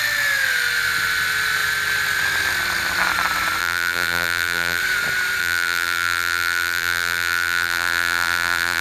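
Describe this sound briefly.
WLtoys V262 quadcopter's electric motors and propellers whining steadily, heard up close through its onboard camera, the pitch rising and falling a little as the throttle changes.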